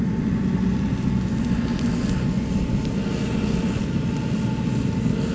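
Steady machine drone with a low hum, with a few faint crackles as molten aluminum is poured onto dry ground and grass.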